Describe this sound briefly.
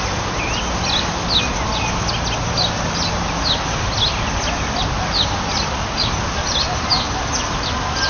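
Birds chirping.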